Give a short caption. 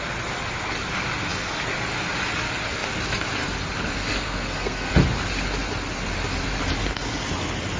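Jeep Wrangler Rubicon wading through a shallow creek: a steady wash of splashing water over the engine's low running.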